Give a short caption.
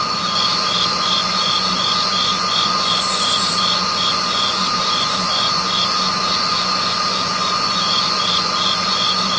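A steady droning hum with a held tone, over which a rapid, even chirping pulse runs, like night insects.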